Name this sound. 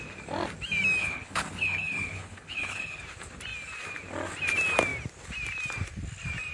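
hawk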